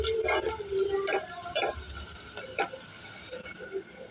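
A metal spoon scraping and clinking against a metal cooking pot as fried onions and cashews are scooped out. There are a few faint, separate clinks over a quiet background.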